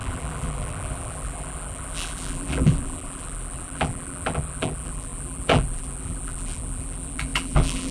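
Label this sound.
power drill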